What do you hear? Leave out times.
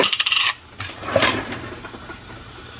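Cooking sounds at a frying pan.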